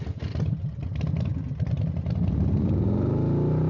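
Motorcycle engine running with a rapid firing beat, then revving up, its pitch rising through the second half.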